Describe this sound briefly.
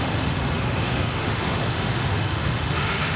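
Dense traffic noise from motorbike and car engines crawling in a jam, with a few short horn toots.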